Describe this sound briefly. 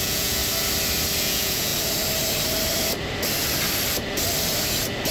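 Air die grinder with a carbide burr running at high speed, deburring the freshly surfaced deck of a Toyota 3VZ cast-iron engine block, with a few brief dips as the burr is lifted or moved.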